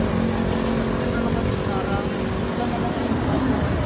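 A vehicle engine idling, a steady low hum, with street traffic noise around it.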